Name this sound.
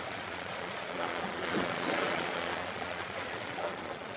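waves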